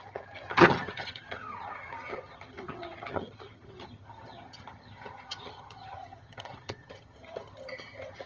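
Birds calling in the background, many short chirps throughout, with small clicks and one sharp knock about half a second in from handling an ignition switch and its wires.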